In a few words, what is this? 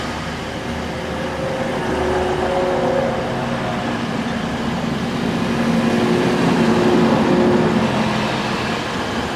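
diesel train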